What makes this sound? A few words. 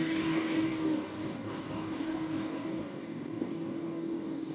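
backhoe engine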